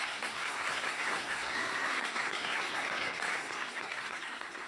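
Audience applauding, a dense run of hand claps that starts suddenly and begins to die away near the end.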